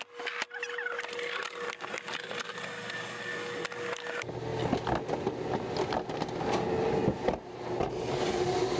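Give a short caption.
Knocks, clicks and rubbing from a handheld camera being carried, over the general background noise of an airport concourse.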